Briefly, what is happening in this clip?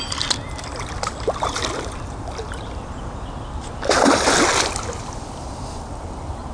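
Water splashing and sloshing as a big hooked carp is played in at the margin.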